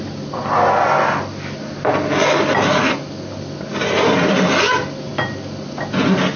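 Kitchen knife blade scraping across a plastic cutting board, sweeping sliced banana into a bowl: four separate scraping strokes, each under about a second, with a sharp click about two seconds in.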